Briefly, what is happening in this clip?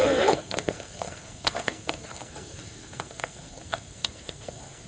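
Hands handling a Filofax Malden leather organizer at its zip pocket.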